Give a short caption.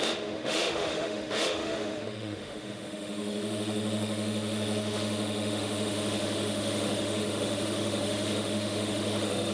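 1986 Chevrolet Caprice engine idling loud and steady through a straight-piped cat-back exhaust.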